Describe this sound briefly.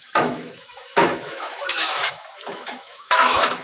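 Metal ladle scraping and clanking against an aluminium wok while stirring simmering squid adobo in coconut-milk sauce: a series of separate scrapes and knocks.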